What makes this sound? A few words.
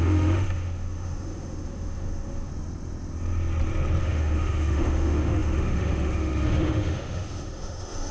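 ATV engine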